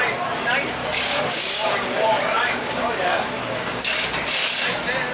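Background voices of people talking nearby, with two short bursts of hissing, one about a second in and one near the end.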